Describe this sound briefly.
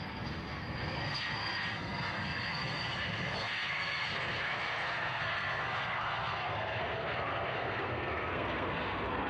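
Cessna Citation CJ3 business jet's twin Williams FJ44-3A turbofans at takeoff power.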